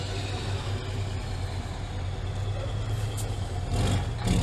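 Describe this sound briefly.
Heavy diesel lorry engines running as show trucks drive slowly past, with a loud swell as the first one passes close.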